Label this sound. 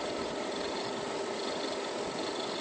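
lathe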